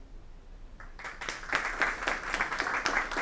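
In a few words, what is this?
applause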